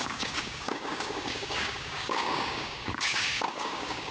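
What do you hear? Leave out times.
Tennis balls struck by a racket in a rally-style drill.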